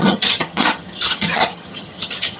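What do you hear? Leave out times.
Kitchenware clattering: plastic and metal dishes and utensils knocked together and set one by one onto a wire dish rack.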